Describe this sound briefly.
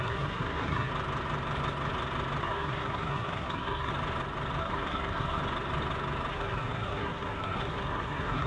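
Orion V transit bus engine idling steadily, with a steady high-pitched whine over the engine's rumble.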